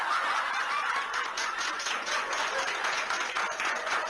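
Audience applauding and laughing in response to a punchline: dense, steady clapping, with laughter at the start.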